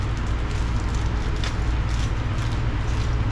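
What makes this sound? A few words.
handling noise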